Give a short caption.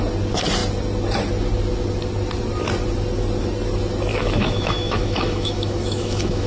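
Light metal clicks and taps of a stainless-steel sev press (sevnazhi) being filled with besan dough and fitted together.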